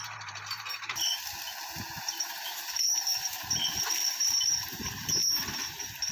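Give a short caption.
Hindustan HWD50 tractor's diesel engine running.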